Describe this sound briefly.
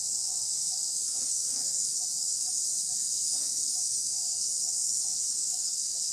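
Steady, high-pitched chorus of insects buzzing without a break.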